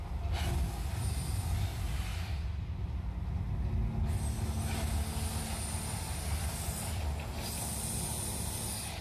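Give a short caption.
Mirage volcano eruption effects.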